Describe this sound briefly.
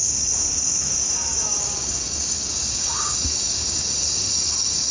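Insects singing.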